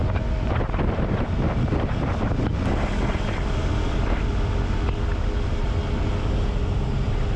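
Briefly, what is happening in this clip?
Yamaha R15 V4's 155 cc single-cylinder engine running at a steady cruise, with wind noise on the microphone.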